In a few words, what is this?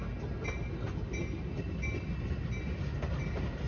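train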